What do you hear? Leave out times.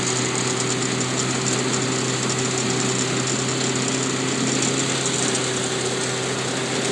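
Rice thresher running steadily, with the drone of the engine that drives it and the rush of straw and grain passing through.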